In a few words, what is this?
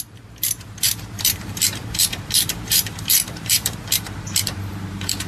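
ratchet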